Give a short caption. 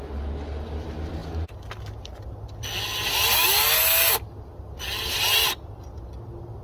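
Cordless power drill run in three short bursts, its motor pitch rising and falling with each. A few sharp knocks come between the bursts.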